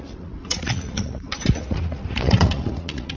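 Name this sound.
elevator door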